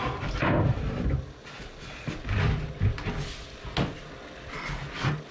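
A wooden cabin floor panel being lifted: a loud knock and scrape about half a second in, then lighter wooden knocks and shuffling, with a sharp click about four seconds in.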